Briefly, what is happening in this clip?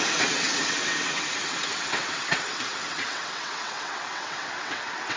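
GWR 14xx 0-4-2T tank locomotive No. 1450 working hard past, with rapid regular exhaust chuffs growing louder.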